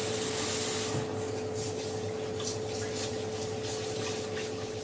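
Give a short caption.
Steady hum of an oven running while cookies bake, with one fixed tone. Over it, a rushing hiss comes and goes.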